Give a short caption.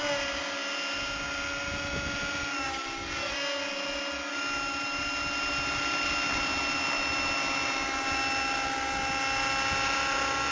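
Align T-Rex 600 Nitro Pro radio-controlled helicopter in flight, its O.S. 50 Hyper nitro engine with a Hatori performance muffler running steadily along with the rotor.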